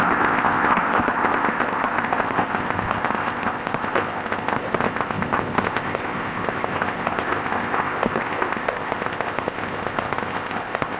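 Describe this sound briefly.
Heavy rain falling on a tarmac road and pavement: a steady hiss full of small drop impacts.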